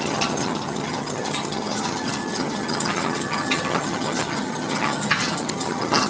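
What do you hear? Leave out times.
Tram transfer table (traverser) moving along its rail: its shaft-driven steel wheels and drive gear running with a steady mechanical clatter and scattered clicks.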